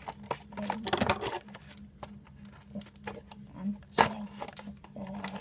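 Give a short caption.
Plastic blister packaging being cut open with scissors: irregular snips, clicks and crinkles of the stiff plastic, with a few louder crackles.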